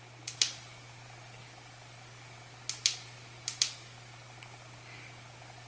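Push-button switch on a Mactronic Noise XTR 03 bicycle headlight clicking three times, each press a quick double click of press and release, as the light steps through its brightness modes.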